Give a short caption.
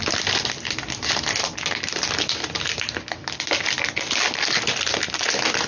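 Clear plastic wrapping around a bundle of booster packs crinkling and crackling continuously as it is handled and opened, with many quick crackles throughout.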